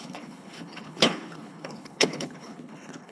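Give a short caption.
Irregular clanks, clicks and knocks of a stove being stripped by hand for scrap, its sheet metal and parts handled as the wiring is pulled out.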